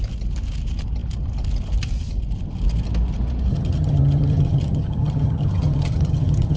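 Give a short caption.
Car engine and tyre noise heard from inside the cabin while driving, a steady low rumble with scattered small clicks.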